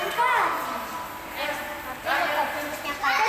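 Children's voices talking and calling out in short high-pitched bursts, three times, with no other sound standing out.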